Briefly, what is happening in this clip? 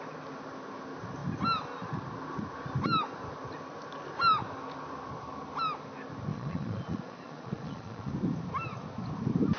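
Geese honking.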